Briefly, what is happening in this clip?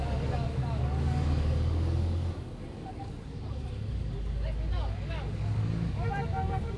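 Low engine rumble of street traffic.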